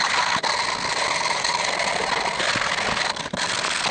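Sandpaper on a hardwood block being worked against the edge of a cast iron machine table, a loud steady rasping hiss with a few brief dips near the end.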